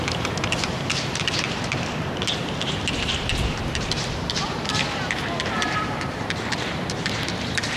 林口社宅D區綠草地上 - 敲打石頭的殘響
林口社宅Ｄ區公共空間的綠色草地上的有趣殘響